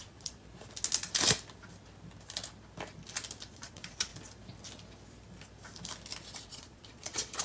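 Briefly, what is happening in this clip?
Scratch-off activation card being scratched at, with rustling of its plastic sleeve.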